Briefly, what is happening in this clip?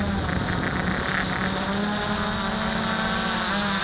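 Walkera V303 Seeker quadcopter's motors and propellers running in flight, heard up close from its onboard camera.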